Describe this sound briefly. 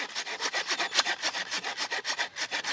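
Small hand saw cutting through a wooden stake with quick back-and-forth rasping strokes.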